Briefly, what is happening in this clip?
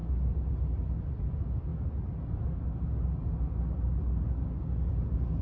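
Steady low rumble of a vehicle driving along an interstate highway: engine and road noise.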